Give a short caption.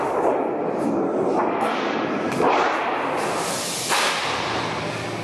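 Thin sheet steel being handled and bent on a manual steel folding machine: a run of loud swishing, rattling swells, about six of them, each starting suddenly and fading away.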